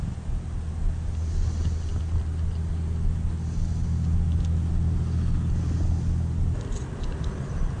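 A steady low engine-like drone that stops suddenly about two-thirds of the way through, with faint light rustling and ticks over it.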